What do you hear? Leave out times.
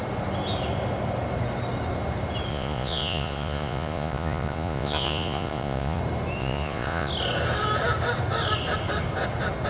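Backyard songbird calls.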